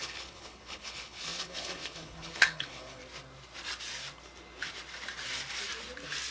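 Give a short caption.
Light scratching and rubbing of a chamber brush and paper towel scrubbing inside an AR-15 upper receiver.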